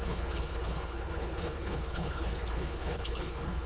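Water running from a washbasin tap onto a hand held under it and splashing into the ceramic basin, over the steady low rumble of the moving bus.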